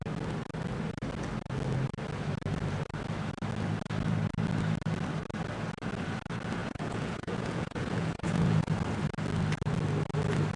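Damaged camcorder tape audio: a steady low hum broken all through by frequent crackles and brief dropouts.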